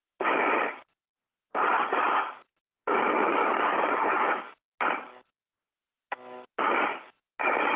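Radio communication loop keying open and shut over and over: about seven short bursts of hiss with a faint hum, each starting and cutting off abruptly, with dead silence between them and no words heard.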